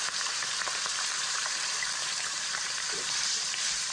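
Uncooked rice and sautéed onions sizzling in oil in a wok, a steady hiss, with a few light clicks as a wooden spatula stirs it.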